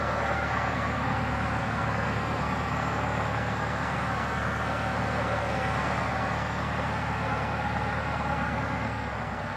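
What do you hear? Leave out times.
Case International 885 tractor's diesel engine running steadily.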